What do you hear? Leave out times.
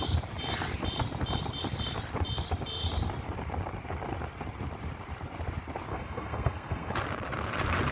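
Wind buffeting the microphone of a phone carried on a moving motorbike.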